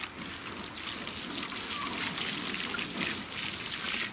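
Water sprinkling steadily from a plastic watering can's rose onto loose potting soil in a metal wheelbarrow, a constant spraying patter as the soil mix is drenched.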